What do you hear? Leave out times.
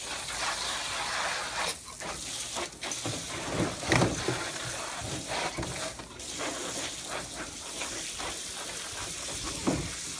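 Garden hose water pouring into a plastic wading pool, a steady splashing hiss broken by irregular splashes as a dog drinks from the pool and bites at the stream.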